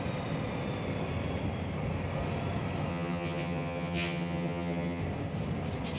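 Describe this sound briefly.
Steady engine and road rumble inside a moving MAN NL323F A22 city bus, with a few sharp rattles and knocks from the body.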